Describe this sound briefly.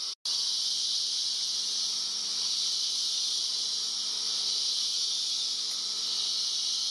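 Rainforest insect chorus.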